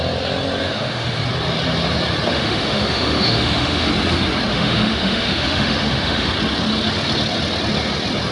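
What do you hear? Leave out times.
Diesel tour-coach engines.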